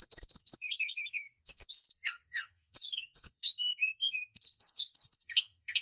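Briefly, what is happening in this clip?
Male hill blue flycatcher (tledekan) singing in full voice: a fast, near-continuous stream of varied high whistled phrases, with quick up- and down-sweeping notes and trills broken by short pauses, mixed with sharp clicks.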